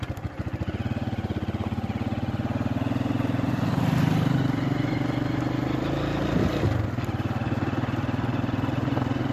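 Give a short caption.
Motorcycle engine running steadily under way, its note shifting a few times as the ride goes on.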